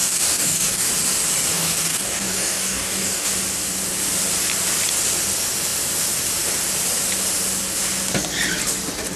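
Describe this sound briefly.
Pneumatic case-packing robot for PET bottles running: a steady mechanical hum under a constant air hiss.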